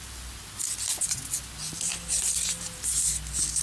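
Thin paper strip rustling and crinkling as it is handled against a journal page, with a few sharp crackles about a second in and around the middle.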